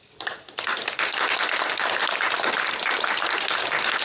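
An audience applauding. The clapping breaks out about half a second in and quickly fills into dense, steady applause.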